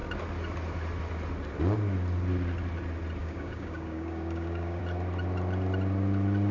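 Exhaust note of a Eunos Roadster's tuned four-cylinder through a new Car's CP1 60 mm muffler, picked up by a microphone near the rear number plate. The engine pulls steadily, its revs rise sharply about one and a half seconds in, then climb slowly as it accelerates.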